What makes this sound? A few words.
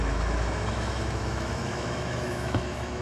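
truck engine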